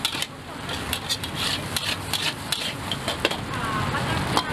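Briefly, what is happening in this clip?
Metal spatula clanking and scraping against a wok as pad thai is stir-fried: many irregular sharp clinks over a frying sizzle.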